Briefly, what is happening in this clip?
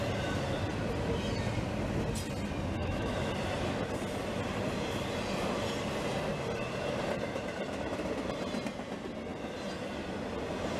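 Intermodal freight train cars rolling past: a steady rumble of steel wheels on rail, with a high, steady ringing squeal from the wheels.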